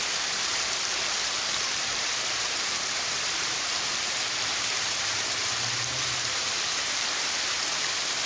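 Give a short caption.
Shallow creek water running over stones: a steady, even rush of water.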